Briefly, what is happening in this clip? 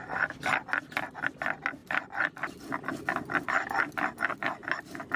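Stone muller rubbing back and forth on a stone grinding slab (shil-nora), grinding cumin seeds into paste.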